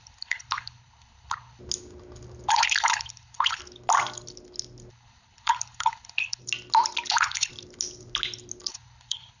Sound effects > Natural elements and explosions
AAD WATER DRIPPING INTO WATER
Liquid gently poured into a large bowl of liquid. Rode NTG-4 and Zoom F8.
DRIPPING, DROPS, SLOW, WATER, SINGLE